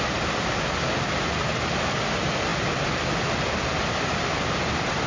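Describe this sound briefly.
Floodwater of a small stream swollen by a cloudburst, rushing and tumbling over a low drop in white water: a steady, unbroken rush.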